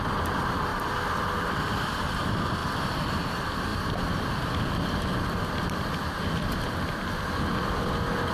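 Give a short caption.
Steady wind rush on the camera's microphone from a motorcycle cruising at road speed, mixed with the bike's engine and tyre noise on a wet road.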